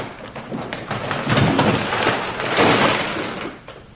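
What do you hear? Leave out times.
A plastic water bottle set down on a wooden workbench with one short knock.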